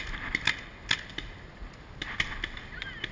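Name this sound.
paintball gun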